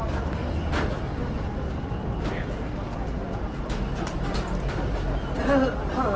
Helsinki, Finland - Central Rail Station - VR-